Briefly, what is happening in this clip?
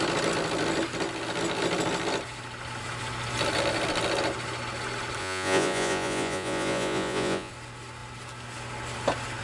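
Small wood lathe running with a steady motor hum while a hand-held turning tool cuts cocobolo pen blanks on a mandrel.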